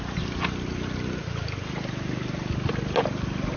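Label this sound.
bucket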